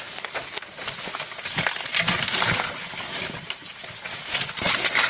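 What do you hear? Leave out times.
Leaves, branches and bamboo rustling and crackling as a person climbs through dense undergrowth.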